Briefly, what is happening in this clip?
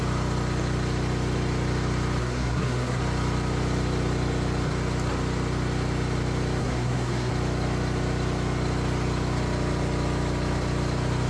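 Small gas engine of a Wolfe Ridge 28-ton high-output log splitter running steadily, its note shifting a few times.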